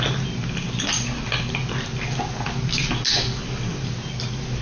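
A person chewing rotisserie chicken close to the microphone, with scattered small mouth clicks and a sharper click about three seconds in, over a steady low hum.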